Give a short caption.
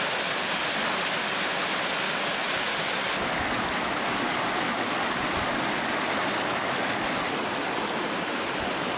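Rushing, splashing water of a rocky forest stream and its small waterfalls. The steady noise steps louder or softer at each change of clip.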